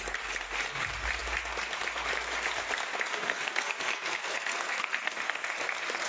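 Audience applauding steadily. A low hum underneath fades out about two and a half seconds in.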